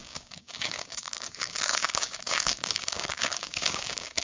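Foil wrapper of a Panini Absolute Football trading-card pack being torn open and crinkled in the hands: a dense run of crackling that dies away near the end.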